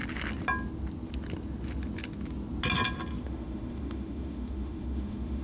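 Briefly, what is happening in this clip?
Hands dressing crunchy taco shells, dropping pinches of shredded lettuce and chopped onion into them and picking more from a plastic bowl: soft crackles and rustles with occasional sharp taps and clicks.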